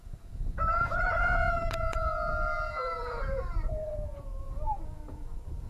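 A rooster crowing once: one long call of about three seconds that holds its pitch, then falls and trails off. Two sharp clicks sound in the middle of the crow, over a low rumble.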